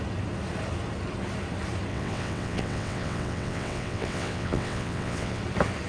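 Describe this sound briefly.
Beef and broccoli stir-frying in a nonstick pan: a steady sizzle.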